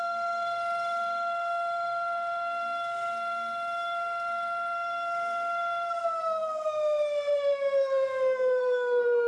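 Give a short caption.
Erick outdoor warning siren on a water tower sounding the city's curfew signal.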